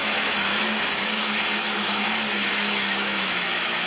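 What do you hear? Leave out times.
Turbocharged diesel engine of a 10,000 lb pro stock pulling tractor running flat out under the sled's load.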